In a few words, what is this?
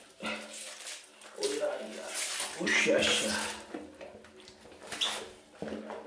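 cat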